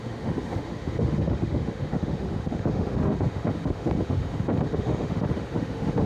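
Loud, gusty wind noise buffeting the microphone of a camera carried on a moving motorbike, mixed with the bike's running noise.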